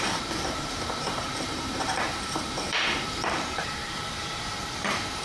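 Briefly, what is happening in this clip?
Thin pine strips being handled on a tabletop: a series of sharp, light wooden knocks as they are set down and pushed together.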